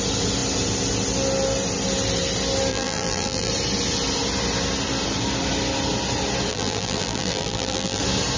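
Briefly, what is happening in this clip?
CNC wood router (Routmac YL-12242R+B+U-12) running and routing a wooden panel: a loud, steady machine noise with a few held pitches that swell and ease slightly as the head works across the board.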